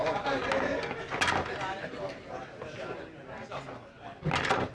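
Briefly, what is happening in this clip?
Pool balls clacking together as they are gathered into a triangle rack.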